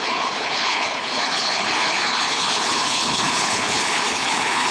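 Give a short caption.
Dassault Falcon 7X business jet on landing approach, its three turbofan engines' roar and whine building as it comes closer.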